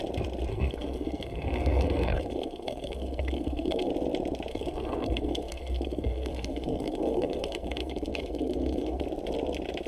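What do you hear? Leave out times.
Underwater ambience heard through a GoPro's waterproof housing: a steady, muffled churning of water movement with a fine crackle of ticks throughout.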